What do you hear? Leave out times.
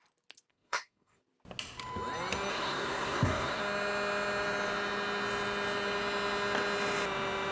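A few light clicks.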